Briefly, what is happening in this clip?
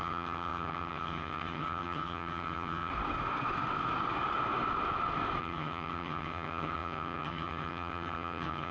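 O scale model train running along the track, heard from on board.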